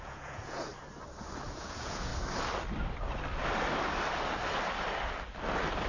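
Skis hissing and scraping over packed, tracked snow as a skier descends, mixed with wind noise on the camera's microphone. The sound comes in a series of swells and grows louder as the run goes on.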